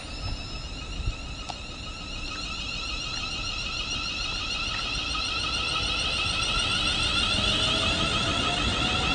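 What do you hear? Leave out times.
London Midland Class 350 Siemens Desiro electric multiple unit on the move, its traction inverters giving a whine in several tones that slowly rise in pitch as it accelerates.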